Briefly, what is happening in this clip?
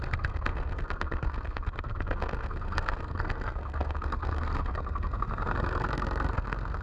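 Small outrigger fishing boat's engine running steadily at sea.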